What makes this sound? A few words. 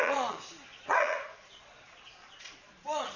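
dog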